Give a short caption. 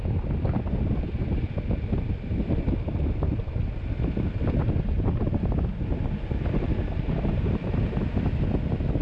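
Heavy wind buffeting the microphone: a steady low rumble with constant flutter and a faint thin whine above it.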